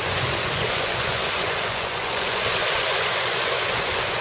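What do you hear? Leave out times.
Steady rushing wash of water on open, choppy water.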